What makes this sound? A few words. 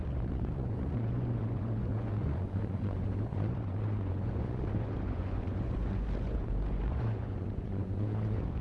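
drone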